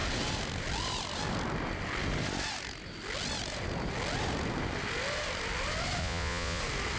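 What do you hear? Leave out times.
A 5-inch FPV quadcopter's four ZMX Fusion 2205 2300kv brushless motors spinning HQProp 5040 three-blade props, heard onboard: a buzzing whine that rises and falls in pitch with the throttle. The sound drops briefly a few times where the throttle is chopped.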